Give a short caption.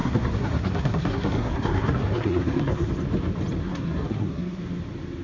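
Automatic car wash heard from inside the car: water spray and spinning cloth brushes beating on the body and windows over the steady hum of the wash machinery.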